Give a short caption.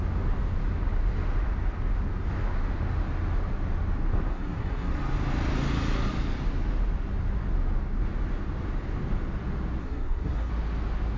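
Car driving along a road: steady low engine and tyre rumble.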